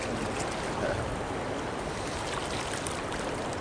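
River rapids rushing: a steady wash of flowing water.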